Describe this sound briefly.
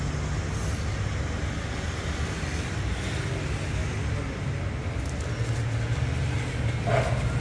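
A steady low rumble throughout.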